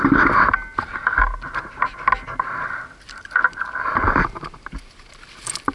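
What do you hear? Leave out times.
Footsteps crunching on loose rock and gravel.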